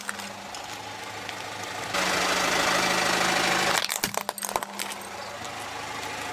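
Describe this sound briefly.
A car's engine running at idle as its tyre rolls over plastic toys.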